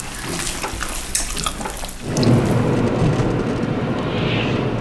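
A few light clicks and taps, then, a bit over two seconds in, a steady low rumble of road and engine noise heard from inside a moving car on a motorway.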